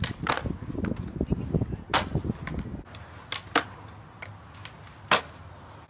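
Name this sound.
skateboard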